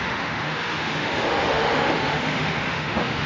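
In-cabin noise of a tuned Audi RS7 C8 at speed: its twin-turbo 4.0-litre V8 droning at steady revs under heavy wind and tyre noise, which swells a little midway. A couple of sharp clicks come near the end.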